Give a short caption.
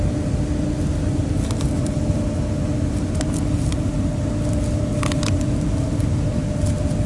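Plastic cling film and bubble wrap being cut and peeled off a cardboard box: a scatter of short crackles and rustles over a steady low hum.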